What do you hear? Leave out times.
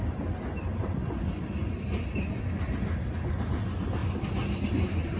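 Covered hopper cars of a BNSF grain train rolling past: a steady rumble and clatter of steel wheels on the rails.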